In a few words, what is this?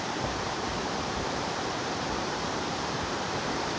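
river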